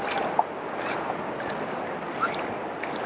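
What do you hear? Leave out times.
Shallow ocean surf washing up over wet sand.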